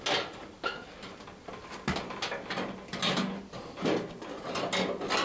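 Plastic outer casing of a paraffin heater knocking and scraping against the heater's metal frame as it is worked loose and lifted off, with about half a dozen separate knocks and one sharper knock about one and a half seconds in.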